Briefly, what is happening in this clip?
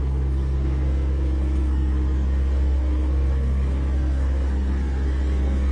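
Semi-truck diesel engine idling with a steady low drone.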